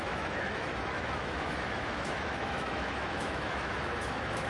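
Busy exhibition hall ambience: a steady, loud hubbub of crowd voices over a low rumble, with no single sound standing out.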